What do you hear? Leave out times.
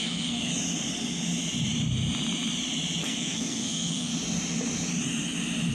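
Butane pencil torch flame hissing steadily while soldering a brass carburetor float, the hiss wavering in pitch as the torch is moved over the joint.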